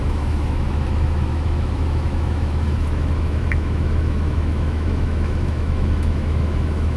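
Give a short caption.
Car idling, heard from inside the closed cabin with the air conditioning running.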